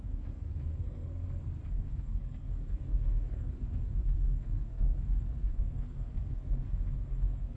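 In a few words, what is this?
car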